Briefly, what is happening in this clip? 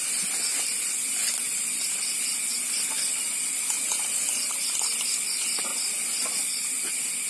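Steady high chorus of night insects, crickets and the like.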